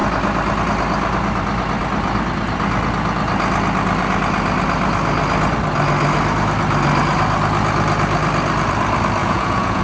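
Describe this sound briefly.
Case IH 7130 Magnum tractor's diesel engine running steadily soon after a cold start, as the tractor moves off across the ground.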